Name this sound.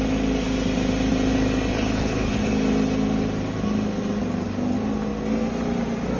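car engine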